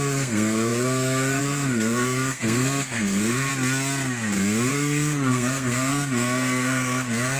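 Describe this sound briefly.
Trail motorcycle engine revving hard under load as the bike climbs a muddy track.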